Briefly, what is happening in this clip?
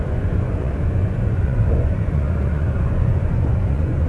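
Lockheed Martin F-35B's single F135 jet engine running as the fighter taxis and lines up.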